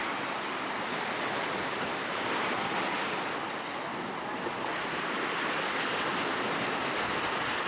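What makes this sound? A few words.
surf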